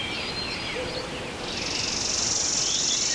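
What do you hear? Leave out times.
Morning birdsong.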